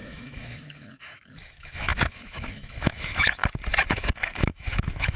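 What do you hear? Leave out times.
Pigs nosing, mouthing and shoving a small camera lying on the ground: a dense run of scraping, knocking and rubbing right on the camera.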